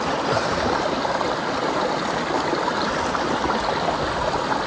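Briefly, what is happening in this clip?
Shallow creek running over rocks and stepping stones.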